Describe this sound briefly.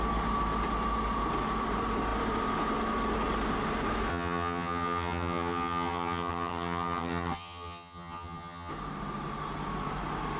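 Passenger train running at a station.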